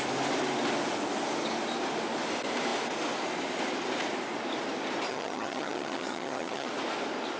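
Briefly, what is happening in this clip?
Sydney single-deck electric suburban train running past at close range, its wheels clattering over the rail joints with many sharp clicks.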